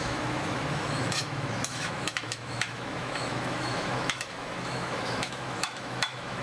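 Metal spoon tapping and scraping on a ceramic plate and the rim of a blender jar as mango slices are spooned in: a string of irregular sharp clicks over a steady low hum.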